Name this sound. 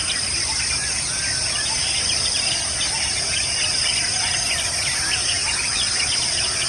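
birds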